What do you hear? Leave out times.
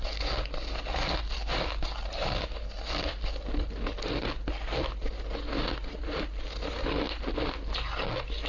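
Close-miked crunching of packed shaved ice: bites into a frozen block and chewing, a dense run of crisp crackles and crunches.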